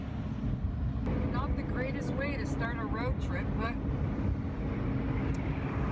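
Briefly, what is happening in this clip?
Steady road and engine rumble inside a van driving on a wet, slushy highway. Short, high, wavering voice-like sounds come and go over it throughout.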